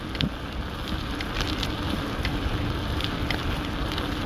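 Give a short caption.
Wind buffeting the microphone while moving along an open road, a low rumble that grows steadily louder, with scattered fine crackles over it.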